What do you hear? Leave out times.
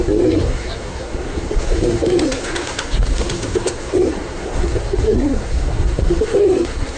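Domestic pigeons cooing.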